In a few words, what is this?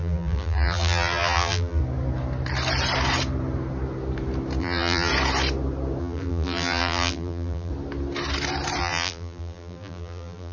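knife sharpening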